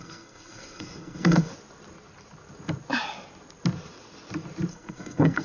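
Cord being drawn through and wrapped around a bundle of three logs in frapping turns: scattered short rubbing scrapes and knocks of rope on wood, the loudest about one and a half seconds in and a few more near the end. A faint steady high insect drone runs underneath.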